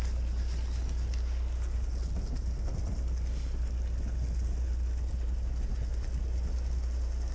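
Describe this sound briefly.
Fishing boat's engine running with a steady low drone as the boat manoeuvres, with water and wind noise above it.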